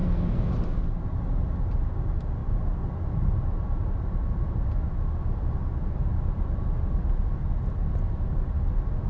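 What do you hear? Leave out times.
Cabin noise in a DS7 Crossback 2.0 BlueHDi 180 four-cylinder diesel SUV slowing from about 158 km/h: steady road rumble with wind hiss and a low engine hum.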